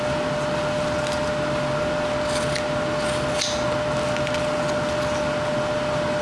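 Small knife whittling a wooden carving, giving a few faint scrapes and small sharp snicks as it cuts, the clearest about two and a half and three and a half seconds in, over a steady room hum with a constant tone.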